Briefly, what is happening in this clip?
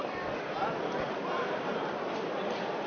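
Indistinct voices of people talking.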